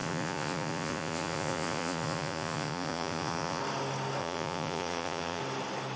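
Predator 670 22 hp V-twin engine on a Grasshopper 718 zero-turn mower running steadily as the mower drives across the field, passing close by near the end.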